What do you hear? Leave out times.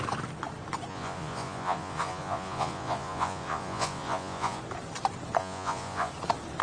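Hoofbeats of a galloping horse.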